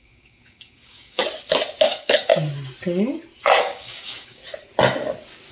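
Sharp knocks and clatter of a plastic measuring cup against a stainless steel mixing bowl and a stone counter, about half a dozen in irregular groups.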